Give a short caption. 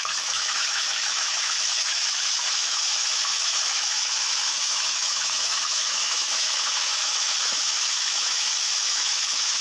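Whole tilapia deep-frying in hot oil in a wok: a loud, steady sizzle that comes on suddenly as the fish goes into the oil and holds even as more fish are added.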